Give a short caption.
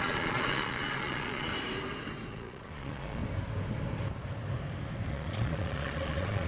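Amtrak Acela Express high-speed electric trains passing.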